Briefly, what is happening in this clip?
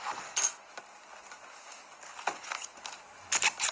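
Paper sheets rustling and shuffling as a stack is handled on a desk.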